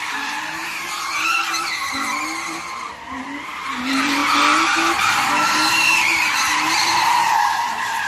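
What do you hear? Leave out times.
Car tyres screeching as a car spins donuts.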